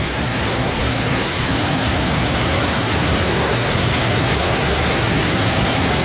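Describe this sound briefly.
Waterfall rushing steadily: a 15 m fall pouring down beneath a natural rock slab and cascading over large boulders into a pool. The sound slowly grows a little louder.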